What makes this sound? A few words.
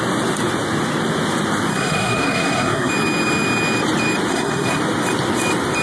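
pinpointer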